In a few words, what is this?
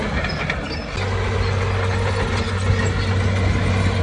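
diesel engine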